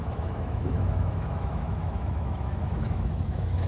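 Steady low rumble of an idling diesel truck engine.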